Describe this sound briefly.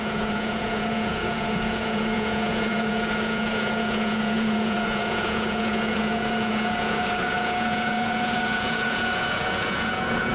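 Suspended looping roller coaster train being hauled up its chain lift hill: a steady mechanical hum and rattle from the lift, growing a little louder near the top.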